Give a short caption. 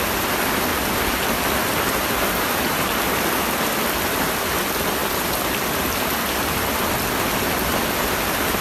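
Steady rain falling through a forest.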